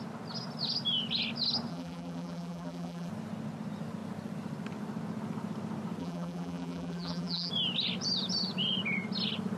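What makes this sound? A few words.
parrot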